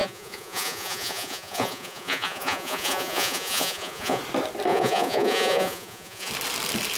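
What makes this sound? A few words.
wrapping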